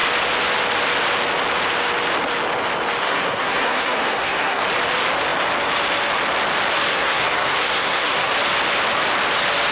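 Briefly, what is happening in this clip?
Model airplane's motor and propeller heard from the onboard camera, a steady hum under loud rushing air noise.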